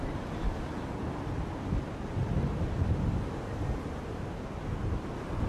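Tropical-storm wind blowing hard across the microphone: a steady rushing noise with heavy, uneven low buffeting.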